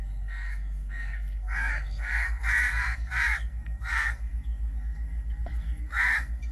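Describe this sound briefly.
Crows cawing again and again in quick runs of short, harsh calls, with pauses between the runs, over a steady low rumble.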